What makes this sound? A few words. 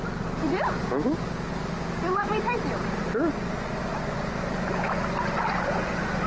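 voices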